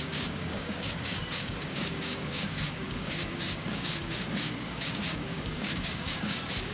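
Aerosol spray-paint can hissing in short repeated bursts, about two or three a second, as paint is sprayed onto a motorcycle wheel rim in quick passes.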